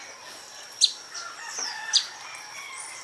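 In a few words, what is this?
mallet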